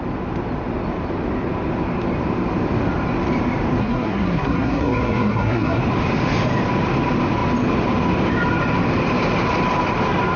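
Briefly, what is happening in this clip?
NSW TrainLink XPT diesel power car pulling into the platform, its engine and rolling wheels growing steadily louder as it comes up and its carriages pass.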